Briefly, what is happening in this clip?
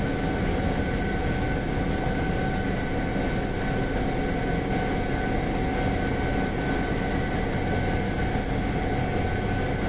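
Cockpit noise of a Sikorsky S-92 helicopter during takeoff and climb: the steady whine of its twin turboshaft engines, heard as several high tones, over the low rumble of the rotor and transmission.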